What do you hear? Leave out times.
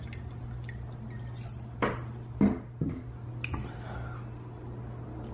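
A person gulping a drink from a bottle.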